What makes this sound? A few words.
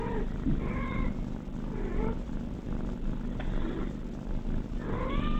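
cat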